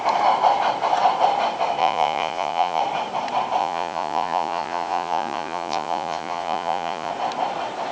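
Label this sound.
model train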